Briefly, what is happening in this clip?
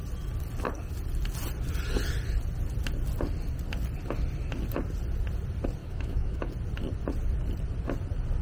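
Phillips screwdriver turned by hand in the screws of a trailer's side-marker light fixture.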